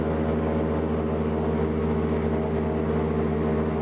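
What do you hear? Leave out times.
Boat engine running loudly at a steady, unchanging speed as the boat cruises along the creek.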